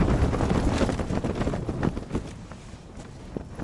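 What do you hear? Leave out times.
Strong wind buffeting an ice-fishing tent, its fabric flapping and crackling in rapid irregular strokes.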